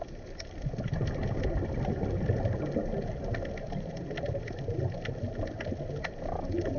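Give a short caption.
Underwater sound picked up by a camera in its housing.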